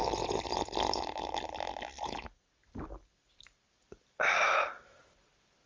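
A person slurping hot tea: one long noisy slurp lasting about two and a half seconds, a short sip just after, then a louder, brief slurp about four and a half seconds in.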